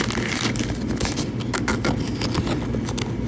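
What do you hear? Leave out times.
Trading cards being handled and sorted by hand.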